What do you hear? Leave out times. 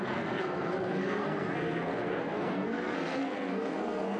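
Several sprint car engines racing on a dirt speedway oval, their pitches rising and falling and overlapping as the cars lap the track.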